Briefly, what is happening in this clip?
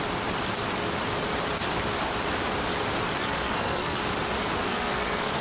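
Steady rain falling on a surface, an even hiss with scattered small drop ticks. A single faint steady tone is held underneath.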